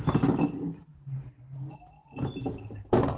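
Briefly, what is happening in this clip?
A kitten scrambling over a plastic putting mat.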